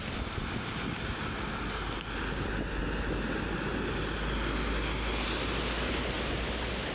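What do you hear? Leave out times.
Cars driving slowly through deep floodwater on a street, their tyres pushing water aside in a steady wash of splashing and spray over the engines running.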